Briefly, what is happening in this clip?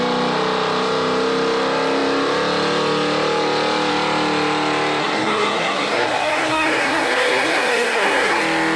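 1970s Ford pickup's engine running hard at steady high revs under full load while pulling a weight-transfer sled.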